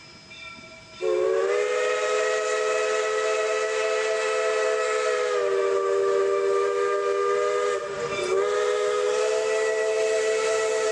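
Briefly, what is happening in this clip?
Steam locomotive's Ashton 6-inch three-chime whistle blowing one long blast for the crossing, wavering briefly a couple of times.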